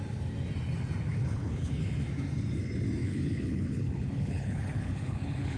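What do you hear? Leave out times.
Double-stack intermodal freight train's well cars rolling past: a steady, loud rumble of steel wheels on rail.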